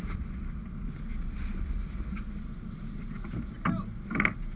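Sportfishing boat under way: the engine rumbles steadily while water rushes along the hull and wind buffets the microphone. Two brief shouts break in near the end.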